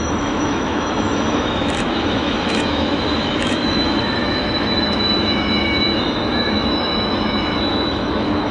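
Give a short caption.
Long Canadian Pacific freight train rolling steadily past, a continuous heavy rumble of wheels on rail. Thin high wheel-squeal tones come and go over it, with a few sharp clicks.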